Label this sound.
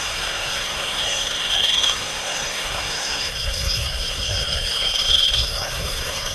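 animal calls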